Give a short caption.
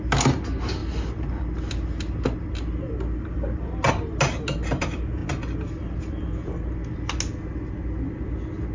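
Scattered clicks and clinks of porcelain cups and a coffee capsule being handled at a capsule espresso machine, about a dozen short sharp knocks spread unevenly, over a faint steady hum.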